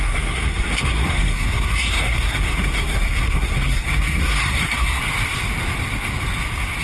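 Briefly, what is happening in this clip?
Wind buffeting the microphone and water rushing along the hull of a small sailboat under sail.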